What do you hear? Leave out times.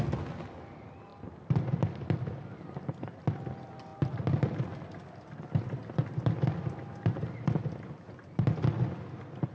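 Aerial firework shells bursting.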